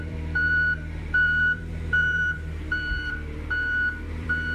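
An earth-moving machine's backup alarm beeping steadily, a little over one beep a second, over the low, even running of its diesel engine while it clears landslide mud from a lane.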